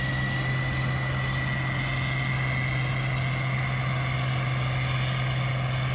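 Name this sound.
combine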